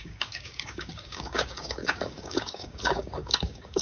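A pig chewing a strawberry: faint, irregular wet clicks and crunches of its jaws.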